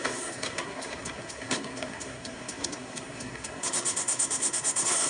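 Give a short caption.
Lathe running with a zinc-aluminium flywheel casting bolted to the faceplate, taking another facing cut to clean up small holes and hollows left in the face: a steady machine whir.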